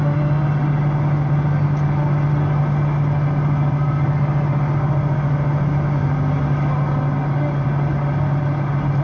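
Car AM radio playing static: a steady, loud hiss with a strong low hum under it and a faint click about two seconds in. The static is the kind the title puts down to lightning interference.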